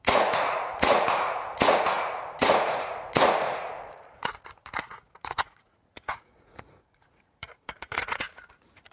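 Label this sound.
rifle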